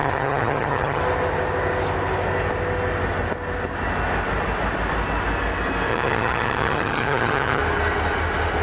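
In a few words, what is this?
diesel locomotive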